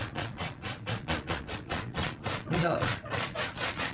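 Rapid, rhythmic scrubbing strokes of a painting tool on an oil-painted canvas, about eight a second, faint.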